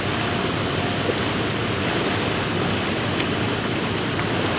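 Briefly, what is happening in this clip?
Steady seaside ambience: wind and lapping water make an even wash of noise, with a faint steady hum underneath.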